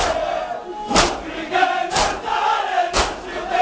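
Crowd of men performing matam, beating their chests in unison with a loud slap about once a second, while chanting a mourning chant together between the strikes.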